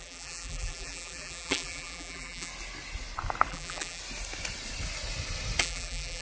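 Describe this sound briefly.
Cubes of sirloin steak sizzling as they brown in a hot cast iron Dutch oven: a steady hiss with scattered sharp pops.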